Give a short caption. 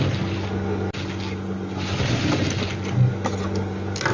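Industrial sewing machine with its motor humming steadily.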